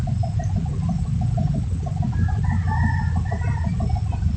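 A rooster crowing once, about two seconds in, lasting about a second and a half, over a steady low rumble and a fast, even pulsing hum.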